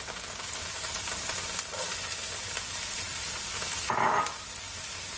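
Chopped onions sizzling steadily as they fry in oil and chorizo fat in a skillet, with a brief louder noise about four seconds in.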